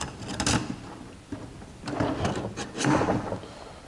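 Clicks and knocks of a leg tube being twisted and pushed into the leg holder of a bag stand, with two sharp clicks about a second apart near the end.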